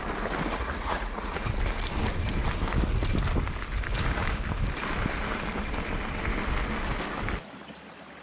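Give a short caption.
Full-suspension mountain bike descending a rough dirt singletrack: wind buffeting the camera microphone, with tyres crunching and the bike rattling over bumps.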